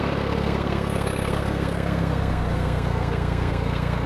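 Small farm tractor engine running steadily as it drives along a rough dirt track, heard from close by on the tractor.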